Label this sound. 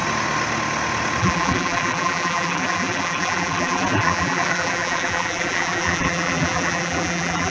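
telehandler engine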